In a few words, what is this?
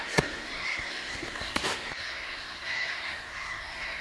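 bird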